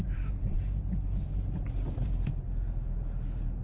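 Chevrolet Camaro ZL1 heard from inside the cabin while driving slowly, its engine and tyres making a steady low drone. There are a few faint ticks and one sharper click about two and a half seconds in.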